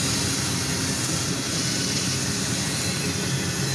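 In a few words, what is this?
freight train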